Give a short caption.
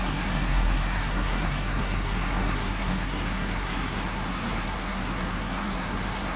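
Pensonic electric stand fan running, its motor giving a steady hum over a low rumble.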